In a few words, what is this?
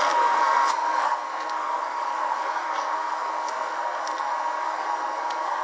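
hiss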